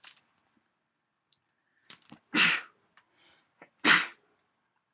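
A person sneezing twice, the first about two and a half seconds in and the second about a second and a half later, each burst short and loud with a small intake of breath just before it.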